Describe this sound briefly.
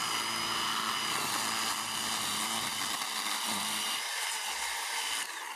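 Craftsman V20 10-inch cordless battery chainsaw cutting into a hardwood stump: a steady motor whine with the chain rasping through the wood.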